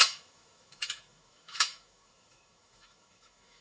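Sharp metallic clicks from a Coteca hand rivet gun being worked in the hands: three clear ones in the first two seconds, then a few faint ticks near the end.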